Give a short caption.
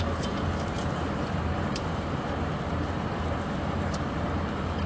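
Steady low machine hum with an uneven pulsing drone, and a few light metallic clicks as the lathe's tailstock handwheel is turned by hand.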